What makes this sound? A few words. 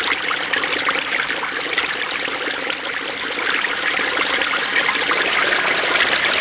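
running water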